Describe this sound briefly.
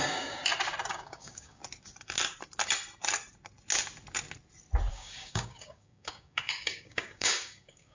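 Pepper being added to the sandwiches: a run of irregular clicks, crunches and knocks.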